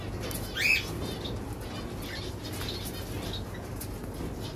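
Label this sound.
cockatiel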